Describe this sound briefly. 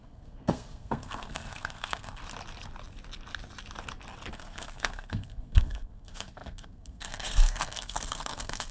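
Cellophane wrappers being torn and crumpled off sealed trading card boxes, in repeated bursts of crinkling with short pauses between.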